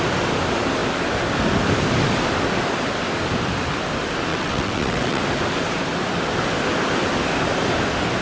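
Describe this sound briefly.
Steady rush of sea water and wind: an even, unbroken wash of noise with slight swells in level.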